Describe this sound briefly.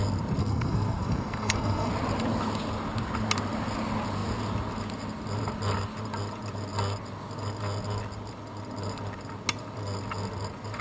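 Bicycle riding on asphalt, picked up by a handlebar-mounted action camera: a steady rumble of tyre and road vibration, with a constant low hum and scattered rattling clicks as the bike goes over small bumps.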